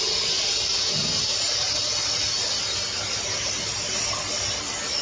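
Steady hissing background noise with a faint hum underneath, even throughout.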